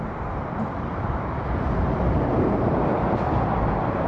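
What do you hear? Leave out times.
Road traffic on a dual carriageway: cars and lorries passing one after another, tyre and engine noise swelling and fading with each pass.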